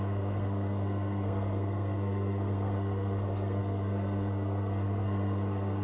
Unnamed Road, Malton, UK - the boiler ...
the boiler ... pair of jr french contact mics either side of casing ... there are times of silence ... then it fires up at 08:45 and 14:00 ...